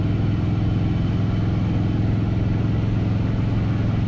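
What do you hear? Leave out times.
Harley-Davidson Fat Boy Lo's air-cooled V-twin engine running steadily under way.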